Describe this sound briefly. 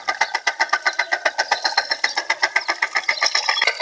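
12-volt DC motor on a water pump, powered from a car battery, running with a fast, even pulsing hum.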